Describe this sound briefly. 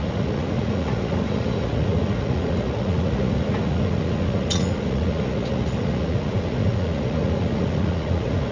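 Steady room hum with a low, even drone.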